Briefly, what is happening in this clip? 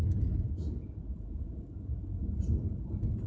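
Mercedes-Benz car driving on an asphalt highway, heard from inside the cabin: a steady low rumble of road and engine noise.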